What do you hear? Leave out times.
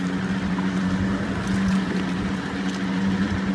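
A motorboat engine running steadily on the lake: an even, low hum that holds one pitch.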